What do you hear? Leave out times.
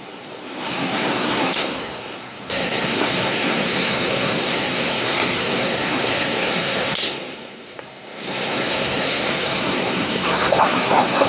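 Steady rush of a shallow stream, with scattered sharp knocks and clicks of a large knife cutting a head of cabbage on a wet rock.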